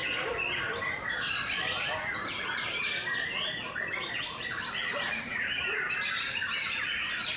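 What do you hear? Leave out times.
White-rumped shamas (murai batu) singing, a dense unbroken mix of overlapping whistled phrases and calls from several birds at once.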